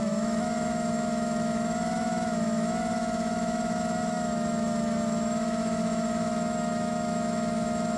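Tarot 250 racing quadcopter's brushless motors and propellers spinning at a steady low throttle while it sits on the ground before takeoff: an even, slightly wavering whine, with a thin high tone above it.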